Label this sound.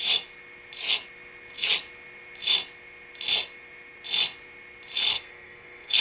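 file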